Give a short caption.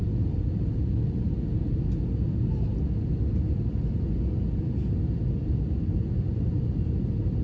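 Airbus A320 cabin noise in flight, heard from a window seat over the wing.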